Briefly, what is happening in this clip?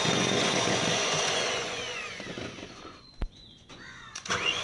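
Electric hand mixer beating semolina cake batter.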